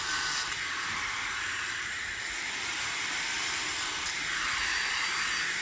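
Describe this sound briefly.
Angle grinder with a masonry disc cutting out a cracked mortar joint in a concrete block wall, its pitch dipping and rising as the disc bites into the joint.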